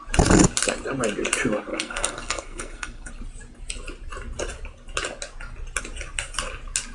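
A packet of algae wafers being handled and opened by hand: crinkling and rustling with many small clicks. A single loud, sharp burst about half a second in stands out above the rest.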